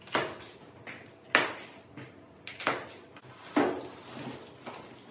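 Cabinet parts being handled: four loud clunks about a second apart, with softer knocks between.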